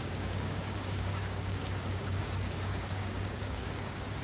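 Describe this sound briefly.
Steady rain falling, an even hiss of drops on surfaces.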